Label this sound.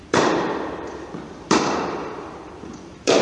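tennis racquet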